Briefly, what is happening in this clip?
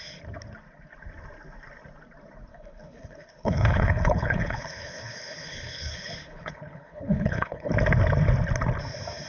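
A scuba diver breathing underwater through a regulator: a bubbly rumble of exhaled air.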